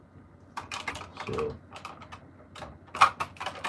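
Irregular hard plastic clicks and knocks from a Buzz Lightyear action figure being handled and turned over, with one sharp, louder click about three seconds in.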